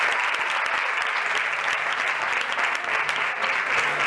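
Theatre audience applauding, a dense and steady clatter of many hands clapping at once.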